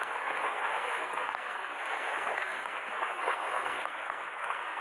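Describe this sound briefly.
Sea water washing and sloshing against the rocks of a narrow shoreline inlet: a steady wash of noise with faint scattered ticks of small splashes.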